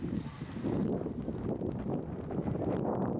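Wind buffeting the microphone: a loud, uneven low rumble.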